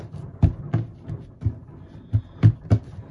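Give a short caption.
Hands rolling and handling a long loaf of French bread dough on a kitchen countertop: an irregular scatter of soft knocks and thumps.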